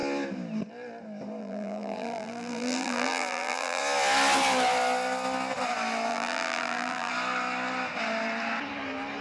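BMW M3 E30 rally car's four-cylinder engine at high revs, its pitch rising and falling as it accelerates and changes gear. The car passes close about four to five seconds in with a surge of engine and tyre noise, then the note steadies as it pulls away.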